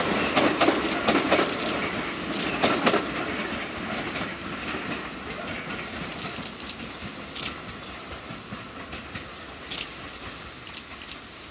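Sotetsu 20000 series train cars, hauled unpowered behind a locomotive, rolling away over the rail joints. The wheels click rapidly at first, then the clicks thin out to single ones every couple of seconds as the sound fades with distance.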